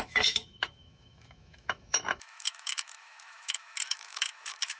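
Light metal taps and clinks of a long socket extension against a new front output shaft seal, tapping it into a 208 transfer case. The sharpest taps come in the first couple of seconds. About two and a half seconds in the sound turns thin and tinny, leaving fainter clicks.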